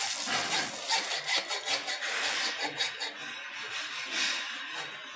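Hacksaw blade in a handheld holder sawing back and forth through a metal stopper on a scooter's stand bracket, in quick rasping strokes about two to three a second, with one louder stroke near the end.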